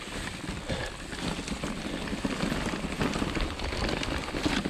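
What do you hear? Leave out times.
Mountain bike descending a dirt forest trail.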